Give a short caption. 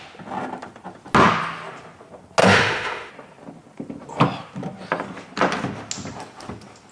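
Plastic pop clips on a Suzuki Jimny's rear door trim panel snapping loose as the panel is pulled off the door.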